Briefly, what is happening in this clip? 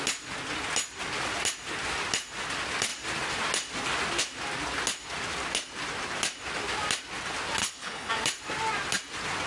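Hammer blows on a chisel cutting the outline of a steel cleaver blank. The strikes start quick and uneven.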